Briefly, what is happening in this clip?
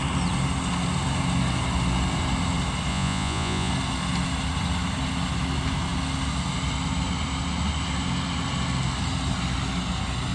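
Two Kubota rice combine harvesters working the field, their diesel engines running in a steady drone.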